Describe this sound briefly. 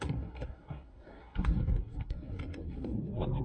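A few sharp clicks and knocks.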